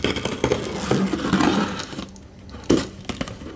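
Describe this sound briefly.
Cardboard shipping box being opened by hand: a knife scraping along and cutting the packing tape, with tearing and a series of sharp knocks and thumps on the cardboard as the box and its flaps are handled.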